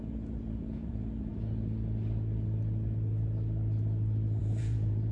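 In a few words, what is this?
motor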